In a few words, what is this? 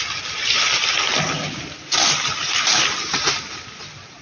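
palm fronds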